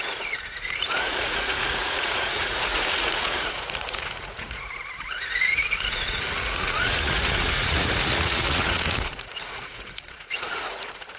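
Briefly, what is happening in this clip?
Thunder Tiger Phoenix BX 1/10 R/C buggy driving on gravel, heard from a camera mounted on it: its electric motor and gear drive whine rises in pitch each time it accelerates, over the rattle of tyres and chassis on the loose surface.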